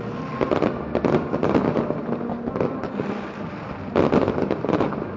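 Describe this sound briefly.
Dense aerial fireworks barrage.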